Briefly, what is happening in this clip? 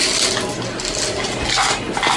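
Dry Frosted Flakes cereal rattling out of a clear cup into the mouth and being crunched while chewed: a run of irregular crackly clicks and rustles.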